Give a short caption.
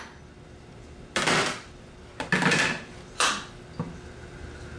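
Hammer blows on a 2x4 laid over the pulley nut, driving the rotor shaft down out of a CS144 alternator's drive-end frame and bearing.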